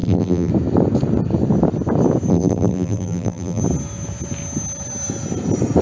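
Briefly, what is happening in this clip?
The 90mm electric ducted fan of a radio-controlled Fouga Magister model jet in flight: a thin high whine that drifts up and down in pitch over a steady rush of noise.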